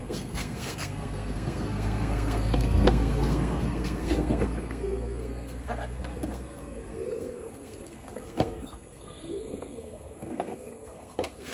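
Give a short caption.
Hands fitting a motorcycle single seat.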